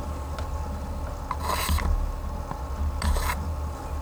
Sound effects > Objects / House appliances
FOLYProp-Blue Snowball Microphone, MCU Pencil, Put In, Out of Pencil Sharpener Hole Nicholas Judy TDC
Putting a pencil in and out of pencil sharpener hole.
Blue-brand, Blue-Snowball, foley, hole, pencil, pencil-sharpener, put